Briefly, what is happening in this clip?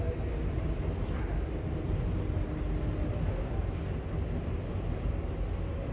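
R188 subway car running on the elevated 7 line, heard from inside the car: a steady rumble of wheels on rail, with faint whines that slide slowly in pitch.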